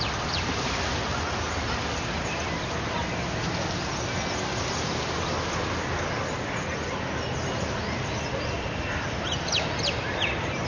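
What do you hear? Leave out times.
Outdoor ambience.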